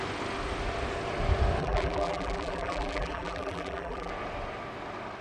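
Rescue helicopter flying away after takeoff: steady rotor and turbine noise that slowly grows fainter, then fades out near the end.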